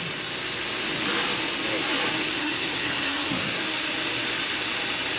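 Vacuum oil extractor sucking engine oil and air up a thin tube from the oil filter housing, a steady hiss.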